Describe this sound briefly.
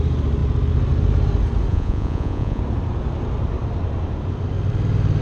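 Yamaha FZ-07's parallel-twin engine on its stock exhaust, heard from the rider's seat over wind noise.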